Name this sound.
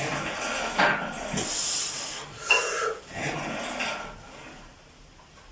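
breathing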